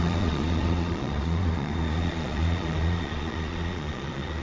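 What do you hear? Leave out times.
Passenger multiple-unit trains at a station platform. First a train rumbles along the platform.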